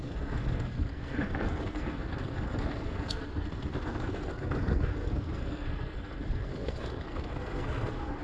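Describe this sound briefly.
Wind buffeting the microphone over the steady rumble of a mountain bike's tyres rolling fast down a dirt singletrack trail.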